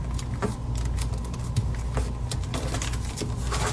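A sheet of paper being handled and creased by fingers as an origami fold is pressed flat: scattered light clicks and soft rustles, with a couple of sharper ticks.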